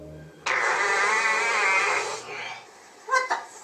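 A man's loud, wavering yell lasting about two seconds, followed by two short vocal sounds near the end.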